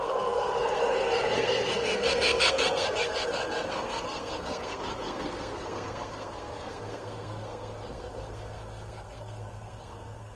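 LGB G-scale model train running past close by: the motor's whine and the wheels rolling on brass track, loudest early on with a quick run of clicks from the wheels passing over rail joints about two seconds in, then fading steadily as the wagons roll away, with a low hum underneath from about halfway.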